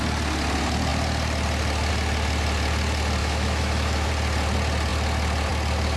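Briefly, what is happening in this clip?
Dodge Ram Mega Cab pickup's engine started for the first time after a new starter was fitted.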